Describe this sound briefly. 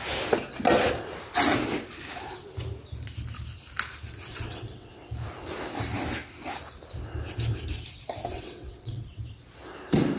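Rubbing and scraping handling noises as chick feed and a plastic feeder are handled.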